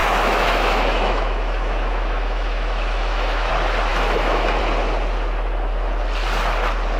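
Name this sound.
sea waves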